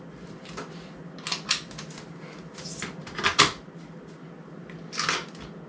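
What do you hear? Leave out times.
Camera gear being handled on the quick-release mounts of a YC Onion Nut Q1 system: irregular sharp clicks and knocks, about a dozen.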